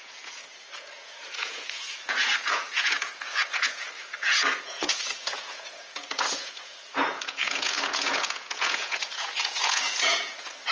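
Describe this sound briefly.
Cardboard envelope and plastic bag of a screen-protector film being opened and handled by hand.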